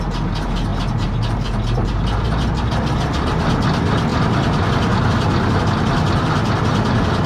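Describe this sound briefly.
Big square baler running while baling straw: a loud, steady mechanical clatter of its chains, gears and moving parts, with the tractor engine driving it underneath.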